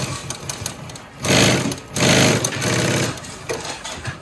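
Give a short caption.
JUKI LU-2810V-7 direct-drive industrial walking-foot sewing machine stitching through about eight layers of heavy material, with rapid needle strokes.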